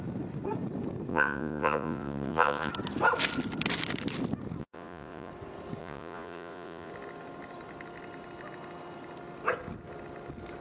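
Dogs barking repeatedly for about five seconds. Then the sound cuts off abruptly to a steady hum with several held tones from a train on the railway line, with one short knock about nine seconds in.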